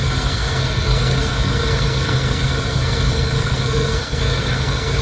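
Honda CRX engine idling steadily, with a brief dip in level about four seconds in.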